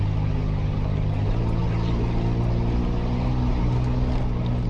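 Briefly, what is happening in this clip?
Off-road 4x4's engine running steadily as it drives a muddy forest trail, heard from inside the cab, its pitch shifting a little now and then.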